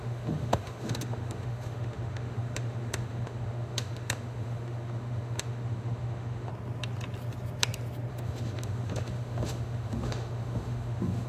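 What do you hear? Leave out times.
Handling noise: scattered light clicks and taps.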